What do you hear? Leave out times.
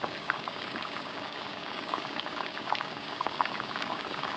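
Pot of water at a rolling boil: steady bubbling with many small pops and crackles, growing a little louder over time.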